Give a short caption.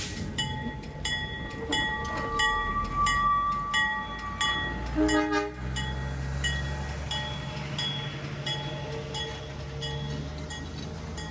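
Diesel work locomotive hauling a train of subway cars at walking pace, its engine rumbling steadily.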